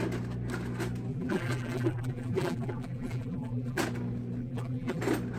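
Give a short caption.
Hand scrubbing with a Scotch-Brite scouring pad on the aluminium cylinder deck of a GY6 scooter engine, with irregular clicks and light metal knocks as the pad and hand bump the cylinder studs and cam chain tensioner. A steady low hum runs underneath.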